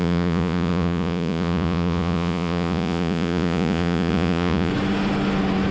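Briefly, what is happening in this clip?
1979 Scorpion Whip TKX snowmobile's two-stroke engine running under way.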